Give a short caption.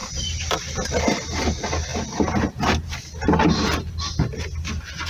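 Scattered knocks, clunks and scrapes as gloved hands handle and tip a narrowboat's bilge-pump bucket, working it loose among the metal fittings of the engine bay.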